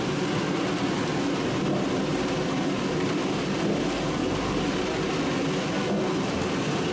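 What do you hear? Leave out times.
Steady engine drone over a constant rushing noise, unchanging in level throughout.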